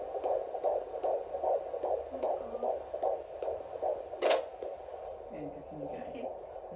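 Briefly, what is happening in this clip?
A handheld fetal Doppler's speaker plays an unborn baby's heartbeat as a fast, steady pulsing. The probe sits directly over the fetal heart rather than the umbilical cord.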